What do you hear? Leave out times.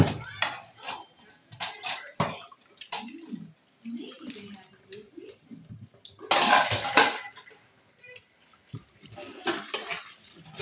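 Dishes being washed by hand at a stainless steel kitchen sink: tap water running while plates and cutlery clink and knock against each other and the sink.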